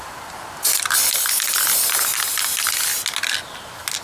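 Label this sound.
spray can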